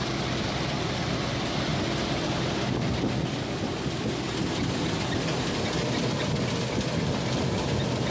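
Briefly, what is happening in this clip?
Multi-crop thresher running steadily: a loud, even mechanical din that does not let up.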